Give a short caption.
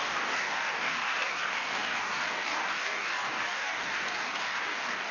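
A large audience applauding.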